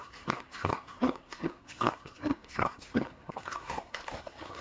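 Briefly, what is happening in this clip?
Hard clear ice being bitten and chewed close to a lapel microphone.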